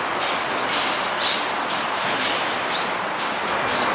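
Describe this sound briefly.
Steady hiss of rain on a wet paved path and trees.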